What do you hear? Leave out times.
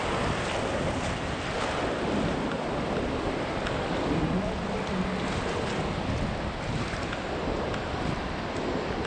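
Pacific Ocean surf breaking and washing up the sand in a steady rushing noise, with wind buffeting the microphone.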